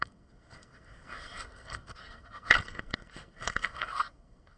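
Footsteps crunching and scraping on a snowy path close to the microphone, with a few sharp clicks near the start and a loud knock about two and a half seconds in.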